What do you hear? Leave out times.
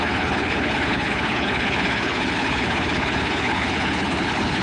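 British Rail Class 47 diesel locomotive's Sulzer V12 engine running steadily as it draws its coaches along the platform.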